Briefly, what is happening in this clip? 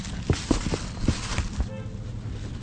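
Handling noise.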